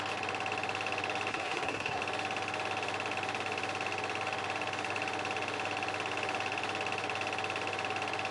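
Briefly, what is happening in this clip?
Film projector running: a steady mechanical whir with constant high-pitched tones that never change, as heard when old silent home-movie film is played back and recorded.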